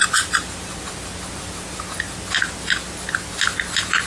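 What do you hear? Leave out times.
Small spatula scraping and crumbling pressed red eyeshadow powder in its plastic compact: a series of short, crisp scratches in quick runs.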